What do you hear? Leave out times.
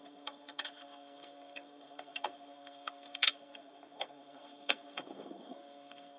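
Handheld circular saw cutting through a wooden board in two long runs.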